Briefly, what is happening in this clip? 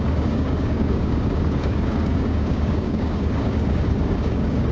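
Cessna 152's four-cylinder Lycoming engine and propeller running steadily, heard from inside the cockpit while the plane rolls along the runway: a constant low drone.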